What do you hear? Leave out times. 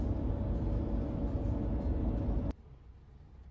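Minibus driving, heard from inside the passenger cabin: a loud, steady low rumble of engine and road with a faint steady hum.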